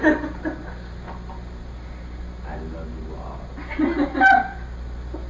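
Indistinct voices of people at a dinner table in two short spells, near the start and about three and a half seconds in, the second ending in a loud, high-pitched vocal sound. A steady low hum runs underneath.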